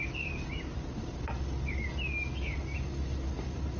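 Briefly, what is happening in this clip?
A wooden spoon stirring vegetables in a nonstick frying pan, giving a few sharp taps on the pan, over a low steady hum.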